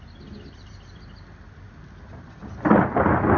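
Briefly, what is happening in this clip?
Thunder following a lightning flash.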